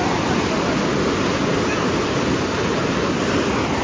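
Fast, muddy whitewater river rushing over boulders close by: a dense, steady rush of water that holds one level throughout.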